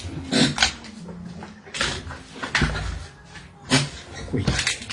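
A string of short rustles and light knocks about a second apart: someone handling small objects close to the microphone.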